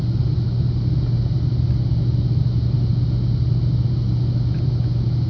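A steady low hum, with a few faint, sparse ticks from a hook pick and tension wrench working the pins of a six-pin lock cylinder during single-pin picking.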